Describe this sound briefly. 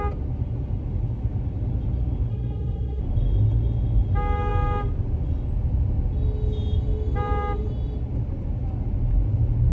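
Vehicle horns honking repeatedly in busy street traffic: about ten toots, mostly short, some in quick runs of two or three and one longer blast, over a steady low engine and traffic rumble.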